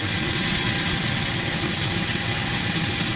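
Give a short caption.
Cordless electric screwdriver running steadily as it drives a small 2.5 mm screw into a plastic RC wheel ring to plug its vent hole.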